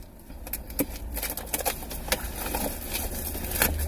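Plastic shrink wrap being torn and peeled off a sealed box of trading cards, crinkling and crackling in scattered irregular clicks.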